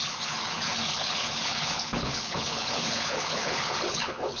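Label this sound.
water tap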